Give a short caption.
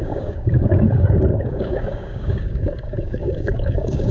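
Scuba diver's regulator breathing underwater.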